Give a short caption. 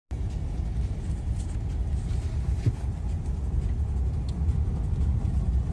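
Steady low rumble of a vehicle driving on a gravel road, heard from inside the cab, starting after a short silent gap.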